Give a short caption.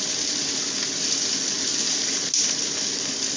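Whole capelin frying in hot oil in a cast-iron skillet.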